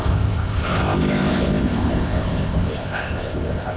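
A motor vehicle's engine humming as it passes close by on the street, rising about a second in and easing off toward the end.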